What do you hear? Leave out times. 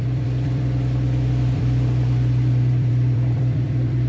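Fishing boat's engine running steadily under way, a constant low drone that does not change pitch.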